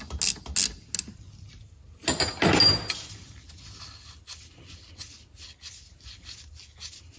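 Ratchet wrench clicking, about three clicks a second, as a nut is turned off a brake master cylinder stud, stopping about half a second in. About two and a half seconds in comes a short, sharp clatter, the loudest sound, followed by faint ticks and rubbing.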